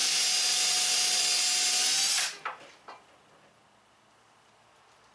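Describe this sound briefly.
Power drill pre-drilling holes through plywood.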